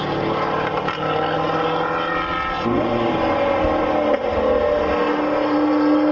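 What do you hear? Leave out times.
Race car engines running hard on a road course, the note shifting in pitch through a corner.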